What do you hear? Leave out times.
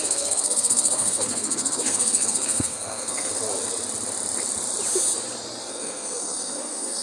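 Insects chirring in the trees.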